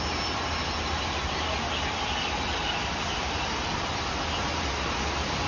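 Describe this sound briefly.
Battered potato wedges deep-frying in large woks of oil, sizzling steadily, over a continuous low rumble.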